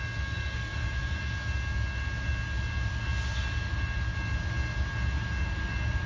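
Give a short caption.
BNSF double-stack intermodal freight train approaching behind its diesel locomotives, a low rumble growing steadily louder.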